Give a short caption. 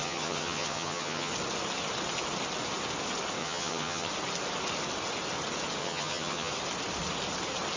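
Steady rainfall: an even hiss of rain, mostly high with little low rumble, flecked with the faint ticks of single drops striking a surface.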